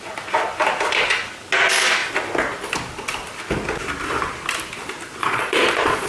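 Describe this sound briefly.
Hands working on a helmet: irregular clicks, taps and rustles of plastic and fabric as an intercom's cable and plug are tucked away into the helmet.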